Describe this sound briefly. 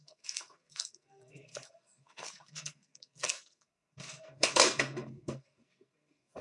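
Hockey card packs and their box being handled on a glass counter: a string of short rustles and knocks.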